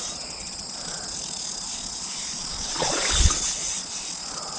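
Steady high-pitched chorus of insects trilling along the creek, with a brief dull thump about three and a half seconds in.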